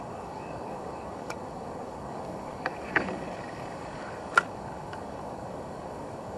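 Spinning reel being handled, giving a few short sharp clicks and taps, the loudest about four and a half seconds in, over a steady background hiss.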